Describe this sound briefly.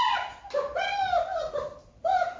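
Young puppies whining.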